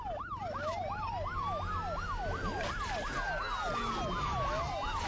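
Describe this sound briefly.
Siren sounding a fast yelp and a slow wail at the same time over a low rumble.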